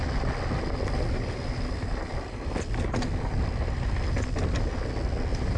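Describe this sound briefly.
Mountain bike ridden over a rocky dirt singletrack: tyres crunching over dirt and stones, the bike rattling with scattered sharp clacks, over a steady low rumble.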